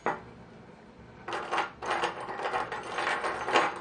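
Cloth curtain and metal curtain clip rings being handled as the clips are fixed to the fabric: one sharp click early, then a couple of seconds of rustling with small clicks that stops just before the end.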